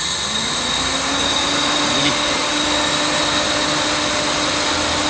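Peugeot 406's electric radiator cooling fan spinning up over about two seconds as its relay is pushed back into its socket, then running steadily. A small click comes about two seconds in.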